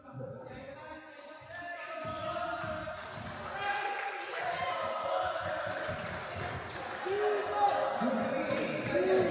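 Basketball dribbled on a hardwood court, with repeated short bounces, and the voices of players and onlookers in the gym rising about two seconds in.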